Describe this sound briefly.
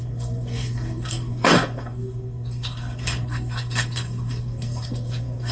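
Cordless drill/driver.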